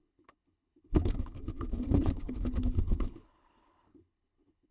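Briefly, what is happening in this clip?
A pigeon beating its wings and scuffling against the walls and nesting straw of a nest box while a barn owl attacks it, in about eight separate bouts of loud flapping with quiet gaps between.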